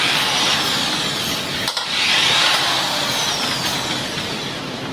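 Cordless power driver with an 8 mm socket whirring as it turns out a screw threaded into a plastic pan. It runs in two long stretches with a short break and a click about two seconds in.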